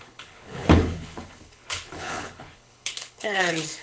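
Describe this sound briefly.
Dull knocks and handling noise as things are fetched and set down on a table mat.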